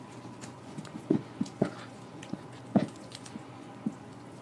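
Maltipoo puppy play-biting and scuffling at a hand: scattered small clicks and a few short, louder knocks, the loudest just over a second in and at about three seconds in.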